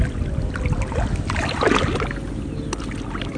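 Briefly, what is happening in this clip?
Hands sloshing and splashing in shallow muddy water while feeling through the mud for fish.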